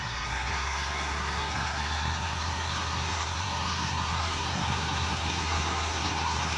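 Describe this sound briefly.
HMT tractor's diesel engine working hard under a heavy sugarcane load, mixed with a backhoe loader's diesel engine; the engine pitch rises and falls as they pull and push.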